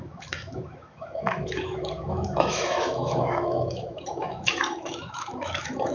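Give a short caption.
Close-miked eating of ramen noodles: wet chewing and mouth smacking, with many small sharp clicks.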